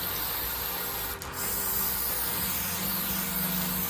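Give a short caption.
Aerosol spray paint cans hissing steadily as paint is sprayed onto water.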